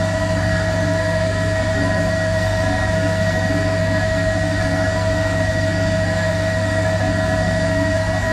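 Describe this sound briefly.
A steady, unchanging hum made of several fixed tones, some low and some high, over a faint hiss.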